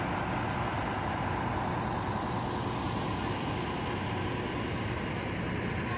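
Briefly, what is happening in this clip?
Engine of a parked double-decker bus idling steadily close by, a constant drone with a faint steady whine over it.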